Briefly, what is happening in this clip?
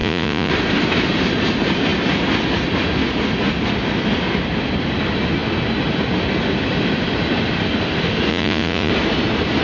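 Freight cars of a Union Pacific freight train rolling past, their steel wheels running on the rails in a steady, loud wash of noise.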